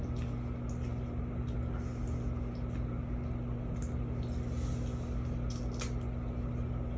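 A steady low hum, as from a running room appliance, with faint rustles and a few light clicks of hands handling a small item and a paper napkin.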